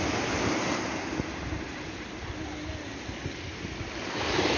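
Small waves washing up over a dark pebbly beach and drawing back, with wind rumbling on the microphone. A louder wash comes in near the end.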